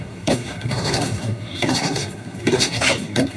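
Kitchen knife slicing raw chicken breast on a wooden cutting board: several faint scraping and tapping strokes of the blade, a second or so apart.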